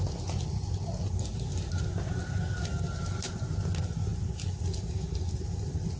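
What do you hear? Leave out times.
Wood fire crackling, with a few sharp irregular pops over a low steady rumble.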